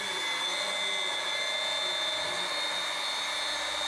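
Electric grinder fitted with a mixing paddle running steadily, stirring cement-based tile adhesive in a bucket to break up the lumps, with a steady high motor whine.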